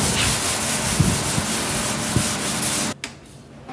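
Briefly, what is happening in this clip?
Metal-prep work on a VW Karmann Ghia's steel floor pan: a cordless angle grinder running against the steel and an abrasive scuff pad rubbed by hand over the pan.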